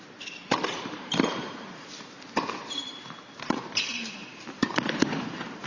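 Tennis rally on an indoor hard court: sharp racket-on-ball strikes and ball bounces come roughly once a second, back and forth between the two players. A few short high squeaks fall between the shots.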